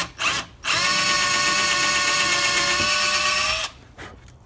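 Cordless drill boring pilot holes for tacks through a leather corner into a plywood cabinet. Two quick blips of the trigger come first, then a steady whine for about three seconds that rises briefly as the motor spins up and cuts off sharply.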